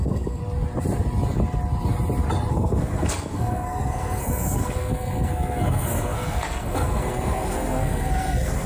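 A 2021 Iveco Stralis Euro 6 side-loader garbage truck's engine running close by, a steady heavy rumble. From about three and a half seconds in, a steady whine of several tones rises above it.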